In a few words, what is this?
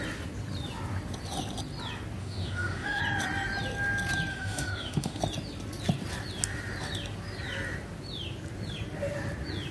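rooster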